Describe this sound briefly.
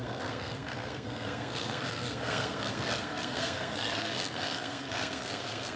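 Racing motorcycle engines running at speed around a circuit, a continuous engine noise with a few falling pitch sweeps as bikes go past.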